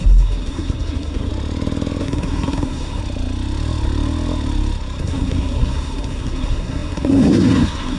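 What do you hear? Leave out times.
Fuel-injected two-stroke engine of a KTM EXC TPI dirt bike, heard from the rider's position, revving up and down over and over as the throttle is opened and closed.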